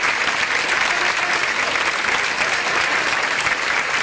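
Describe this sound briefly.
Stadium crowd applauding: dense, steady clapping from many hands.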